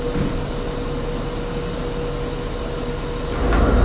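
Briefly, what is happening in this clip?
Film-excerpt soundtrack: a quiet ambience with a faint steady hum and a few soft knocks.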